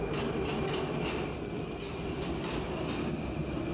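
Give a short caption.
Metro train running and slowing.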